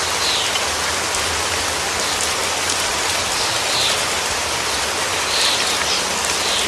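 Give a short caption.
Steady rain falling, with short high chirps now and then.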